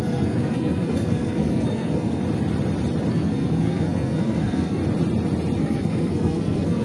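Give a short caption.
Airliner cabin noise heard from a window seat over the wing: the steady rush of the engines and airflow, with a faint steady hum underneath, as the plane descends on approach to landing.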